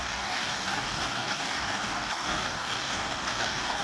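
Small fountain jets splashing steadily into a pond, a continuous rushing patter of falling water.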